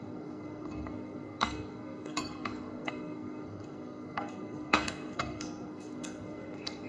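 Metal spoon clinking against a glass bowl of dipping sauce: a string of sharp clinks over a few seconds, the loudest about halfway through, followed by a few lighter ticks.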